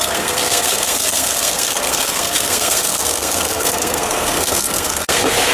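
Raw peanuts frying in hot oil in a large steel kadai with dried red chillies and curry leaves, a steady sizzle and crackle. Near the end a metal ladle stirs the mix, scraping the pan.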